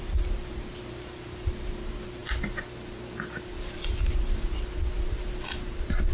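Paper planner stickers being handled and pressed onto a planner page: scattered light clicks and paper rustles, with a few soft thumps of hands on the page near the end.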